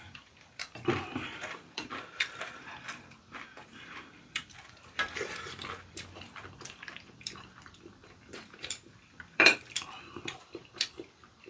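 Chopsticks clicking and scraping against a frying pan and plates as food is picked up, with chewing between the clicks; the sharpest click comes about nine and a half seconds in.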